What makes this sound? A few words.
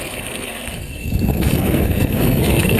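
mountain bike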